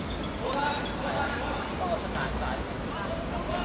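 A football kicked once, sharply, right at the start, followed by players shouting and calling to each other on the court.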